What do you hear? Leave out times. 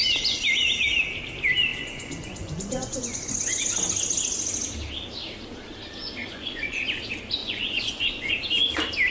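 A busy chorus of small birds chirping and trilling without a break.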